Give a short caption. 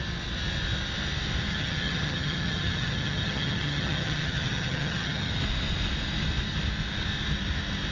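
Ducati motorcycle under way at speed: heavy wind rush on the microphone over the engine, with the engine pitch shifting up and down.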